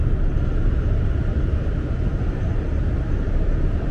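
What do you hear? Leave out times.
Toronto TTC subway train in motion, heard from inside the car: a steady low rumble of wheels on rails with a faint steady whine above it.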